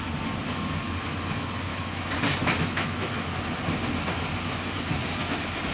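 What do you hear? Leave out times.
Running noise of a UIC-Z1 passenger coach travelling at speed, heard from inside: a steady rumble of wheels on the track with a few sharp wheel knocks over rail joints.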